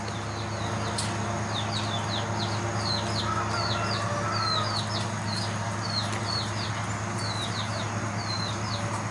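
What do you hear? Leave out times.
Small birds chirping in quick, repeated high notes over a steady low hum, with a few scattered clicks.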